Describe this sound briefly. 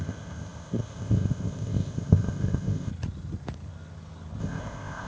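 Paramotor (powered paraglider) engine and propeller running at low power with some clicking and rustle.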